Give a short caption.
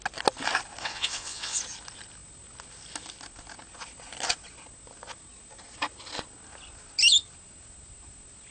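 Pet budgerigars in a wire cage.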